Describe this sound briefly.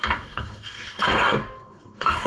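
Metal clinking and scraping as a CVT secondary clutch is worked onto its shaft.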